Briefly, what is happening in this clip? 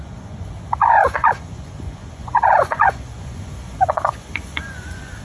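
Wild turkey tom gobbling at close range.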